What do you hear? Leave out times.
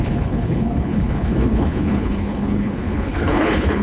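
Cologne Stadtbahn light-rail car heard from inside, running on street track.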